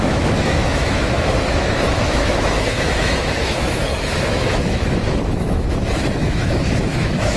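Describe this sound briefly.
Train rolling past close by, its wheels clattering and banging over a really bad spot in the track.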